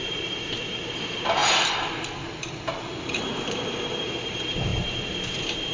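Light metallic clinks and taps of tools and parts being worked on a machine, over a steady high whine. A short hiss comes about one and a half seconds in, and a low thump near the end.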